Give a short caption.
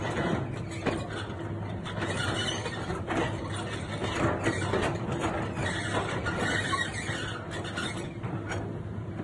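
Komatsu PC200-8 excavator working, its six-cylinder diesel engine running steadily under squealing and clanking from the steel tracks and bucket linkage.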